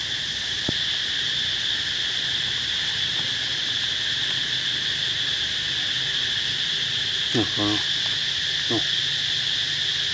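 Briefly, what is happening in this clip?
Steady high insect chorus, a continuous drone.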